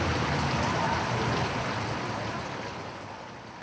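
Steady background noise like running water or wind, fading out gradually, with a single click near the end.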